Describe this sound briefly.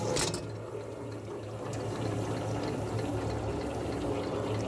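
Bar thread cutting machine running steadily: motor hum with cutting coolant pouring and splashing over the threading die head.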